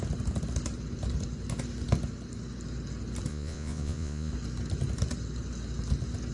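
Irregular light clicks of typing: keystrokes as a search phrase is typed out, over a low steady hum.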